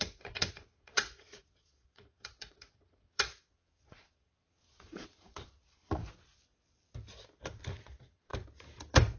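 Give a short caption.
Cordless drill spinning a small motorcycle engine by its flywheel nut to crank it over.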